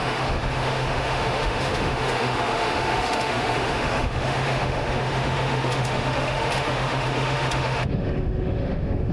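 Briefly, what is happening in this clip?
Willys wagon's engine running steadily at low revs as it crawls over rock, with a few sharp clicks.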